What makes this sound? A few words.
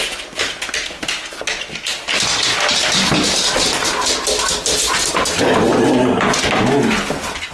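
dog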